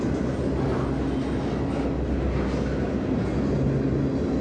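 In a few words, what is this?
freight train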